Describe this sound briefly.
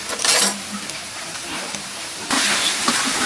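A small kitchen knife cutting into and scraping out the inside of a raw bitter gourd: scattered small clicks, crunches and scrapes.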